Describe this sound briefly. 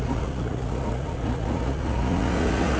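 Polaris Sportsman 570 ATV's single-cylinder engine running as the machine is ridden.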